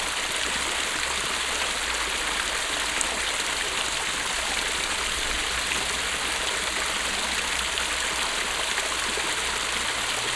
enscherange, rackesmillen, water behind dam
At the mills dam. The sound of the mill stream water floating thru and over the closed dam gates.
Enscherange, Staudamm, Wasser hinter Damm
Auf dem Staudamm. Das Geräusch des Wassers das übr und durch die geschlossenen Dammplatten fließt.
Enscherange, Rackes Millen, l’eau derrière le barrage
Le barrage du moulin. Le bruit de l’eau du ruisseau du moulin coulant à travers et par dessus les portes fermées du barrage.
Enscherange, Luxembourg, 23 September 2011, 18:23